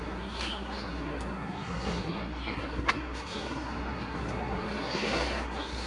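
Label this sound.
dove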